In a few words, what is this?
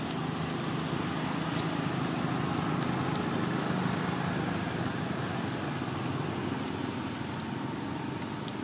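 vehicle engine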